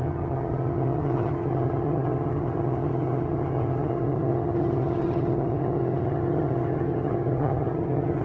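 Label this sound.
boat engine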